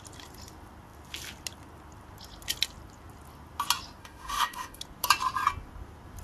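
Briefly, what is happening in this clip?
A metal spoon scraping and clinking against an opened tin can as the canned fish is scooped out into a pot of broth, with soft wet plops.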